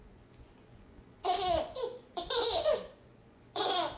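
A toddler laughing in three short bursts, starting about one and a half seconds in, with sliding pitch.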